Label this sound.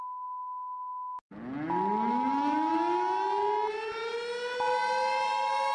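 alert siren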